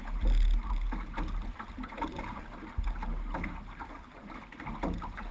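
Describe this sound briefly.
Water sloshing and splashing against the hull of an OC6 outrigger canoe as its crew paddles, with irregular low rumbling thumps.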